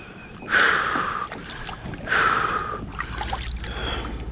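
Kayak paddle strokes splashing in the water, two swishes about a second and a half apart, as the kayak is turned around.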